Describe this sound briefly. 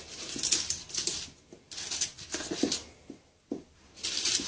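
African grey parrot tearing and crinkling the dry woven strips of a shredding toy with its beak, in irregular bursts of rustling and ripping with short pauses between.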